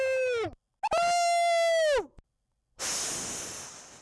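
A looped vocal "woo" sample, held high and steady, then dropping in pitch at its end, heard twice in a row. About three seconds in, a sudden loud hissing burst of noise begins and fades away.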